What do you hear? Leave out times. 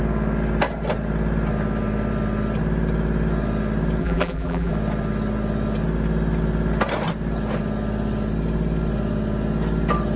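Kubota tractor's diesel engine running steadily while its backhoe bucket pushes down on pond ice.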